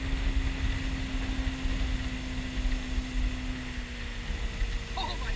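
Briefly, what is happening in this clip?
Boat's outboard motor running steadily at cruising speed.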